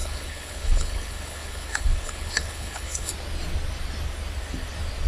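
A few separate computer mouse clicks over a steady low hum.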